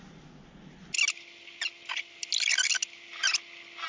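Small, sharp clicks and ticks of a spinning fishing reel being handled, coming in several quick clusters from about a second in.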